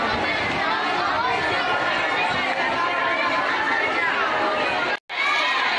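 Crowd of schoolchildren chattering, many voices overlapping at once. The sound cuts out for a moment about four and a half seconds in, then the chatter comes back louder.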